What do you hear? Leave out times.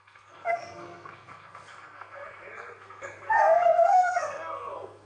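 A dog left alone in the flat howling.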